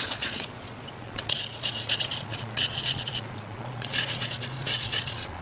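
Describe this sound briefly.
Wire brush scrubbing slag off a freshly exothermic-welded copper ground-rod and cable joint: quick back-and-forth scratching strokes in runs broken by short pauses.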